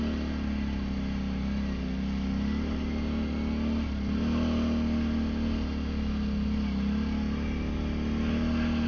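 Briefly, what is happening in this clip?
Snorkeled ATV engine running under throttle while riding a dirt trail. Its pitch dips and picks up again a few times as the throttle is eased off and reapplied.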